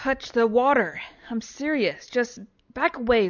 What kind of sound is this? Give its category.
Speech > Solo speech